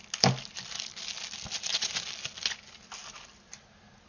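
Clear plastic zip-lock bag crinkling as it is worked open and the microscope camera adapter pulled out, with a sharp click about half a second in. The crinkling dies away near the end.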